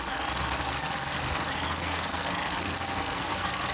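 Car petrol engine idling steadily, with a steady hiss over it.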